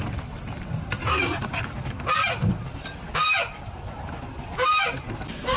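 A domestic fowl, goose-like, calling five times in short calls about a second apart, over steady low background noise.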